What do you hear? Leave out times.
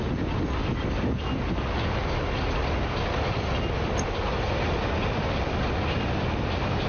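Wind and road noise on an electric motorcycle at highway speed, about 60 to 80 mph: a loud, steady rushing roar, heaviest in the low end.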